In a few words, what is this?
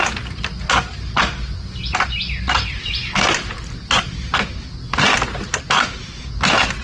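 kick starter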